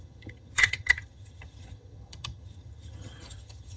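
A tool's back edge scrapes along a seam on a tiny plastic model-kit chassis part, giving a few sharp clicks and faint scratching.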